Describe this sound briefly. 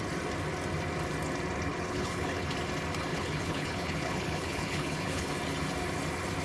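Induction cooktop running with a steady hum, under fish-stuffed green chillies frying gently in a little oil.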